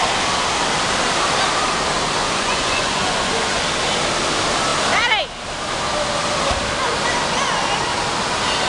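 Steady rushing-water noise of an indoor water park's pool, with children's voices echoing faintly over it. A high, falling call sounds about halfway through, followed by a brief dip in the noise.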